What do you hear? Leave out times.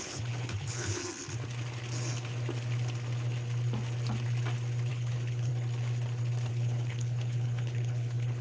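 A tanquinho (small top-loading washing machine) running, its motor giving a steady low hum while the agitator churns the water in the tub.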